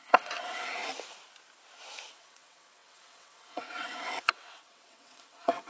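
Cleaver slicing through cherry tomatoes on a wooden cutting board: three crisp cuts, each with a sharp knock of the blade meeting the board, and a fainter scrape between the first two.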